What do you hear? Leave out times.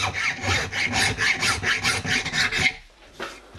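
Hand file scraping across the edge of a thin hardened steel plate held in a bench vise, in quick repeated strokes. It is filing the plate down to a scribed line.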